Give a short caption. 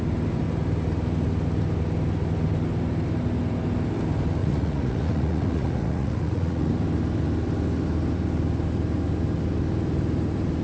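Small high-wing bush plane's piston engine and propeller droning steadily in flight, heard from inside the cabin.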